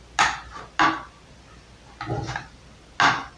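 Metal serving utensil clinking and scraping against a glass baking dish while food is dished out: three sharp clinks, with a softer scrape between the second and third.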